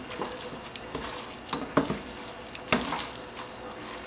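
Silicone-tipped kitchen tongs tossing ramen noodles and vegetables in a stainless steel pot, with a few light clacks of the tongs against the pot over a faint steady sizzle.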